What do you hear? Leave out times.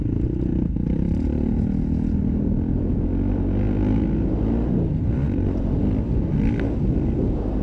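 Honda 450 motocross bike's single-cylinder four-stroke engine being ridden hard, revving up and down repeatedly as the throttle is worked, loud throughout, with occasional sharp clicks and clatter.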